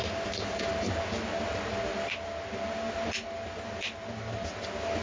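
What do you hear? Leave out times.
Clicks and taps of small tools and parts being handled on a work mat, scattered through, over a steady low hum.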